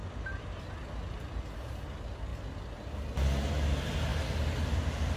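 Outdoor road traffic noise: a steady low rumble, which jumps louder about three seconds in.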